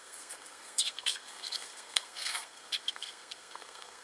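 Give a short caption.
Origami paper being folded and creased by hand: faint, irregular crinkles and crisp ticks with brief rustles of the sheet.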